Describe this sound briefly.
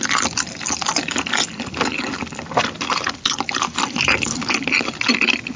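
Close-miked eating of jjajangmyeon (black bean noodles).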